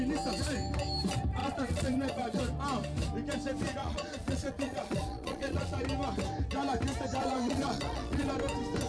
Cra., Cali, Valle del Cauca, Colombia - Puerto Resistencia
Expresión artística durante el paro cívico de 2019 en el sector de Puerto Rellena. Raperos y cantantes pidiendo mejores condiciones de vida.
29 November 2019, 11:16